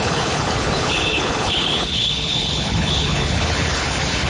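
Road traffic passing on a wet road: a steady hiss of tyres with a low engine rumble, and a few short high-pitched tones between about a half and two and a half seconds in.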